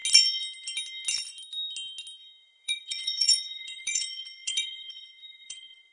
After 12 years it was time to contribute to this wonderful website. Some recordings of my mother's wind chimes.
They are wooden, metal, or plastic and i recorded them with a sm7b, focusrite preamp. unedited and unprocessed, though trimmed.
I'll try to record them all.
knock, metal, metallic, percussive, unprocessed, wind-chime, windchime